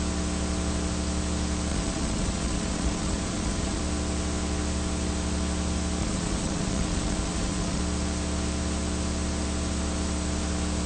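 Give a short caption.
Steady electrical mains hum with a layer of hiss, unchanging throughout; no sound of the event itself comes through.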